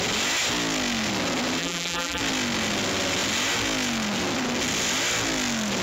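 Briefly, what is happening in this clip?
Fath URS four-cylinder racing sidecar engine being warmed up and blipped on the throttle.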